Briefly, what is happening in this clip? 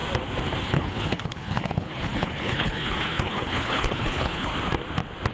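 Aerial fireworks bursting: a rapid, irregular string of bangs and crackles over a steady low rumble.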